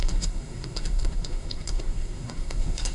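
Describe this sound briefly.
Computer keyboard being typed on in short irregular runs of clicks, over a steady low electrical hum.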